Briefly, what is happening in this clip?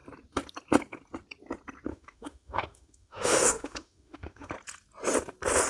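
Close-miked mukbang eating of jjambbong.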